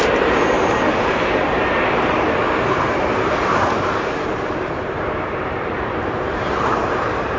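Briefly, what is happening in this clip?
Four turbofan engines of a Boeing 747-400 freighter at takeoff power: a continuous rushing jet drone with a strong low hum.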